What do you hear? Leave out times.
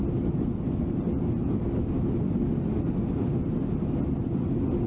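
Waterfall and whitewater rushing, a steady low rumble without a break.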